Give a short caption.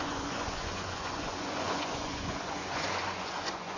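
Skis sliding and scraping on packed, groomed snow, with wind rushing over the microphone in uneven swells.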